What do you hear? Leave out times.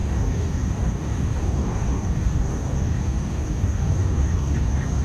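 Insects droning in one steady, high, even buzz over a low rumble.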